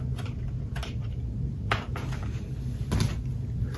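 A few faint, sparse clicks and taps from handling a Blu-ray SteelBook case and its discs, about one a second, over a low room hum.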